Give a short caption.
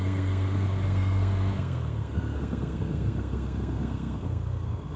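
Motorcycle engine running while riding along, its note changing several times as the throttle or gear changes, over a steady rush of noise.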